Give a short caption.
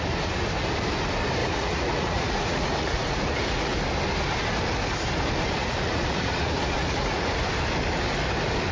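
Diesel freight train led by a G-class and an XR-class locomotive: a low engine rumble grows louder.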